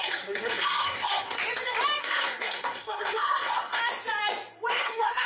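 Repeated hand claps in a quick run, mixed with a woman's loud, excited voice at the microphone.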